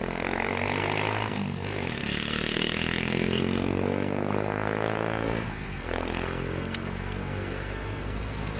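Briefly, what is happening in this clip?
Heavy diesel tractor-trailer passing close on the highway, its engine growing louder and sweeping in pitch as it goes by, over steady road traffic.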